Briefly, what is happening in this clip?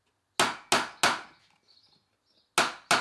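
Hammer driving small nails into a small wooden box.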